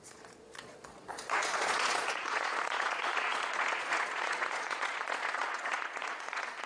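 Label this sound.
audience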